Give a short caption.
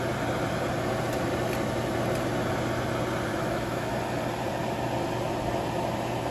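Kitchen vent fan running steadily: an even rush of air with a low hum under it.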